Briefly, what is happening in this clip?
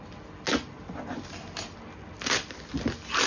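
Packaging being pulled open and torn by hand: irregular crinkling, crackling and tearing of wrapping material, with several louder rips scattered through.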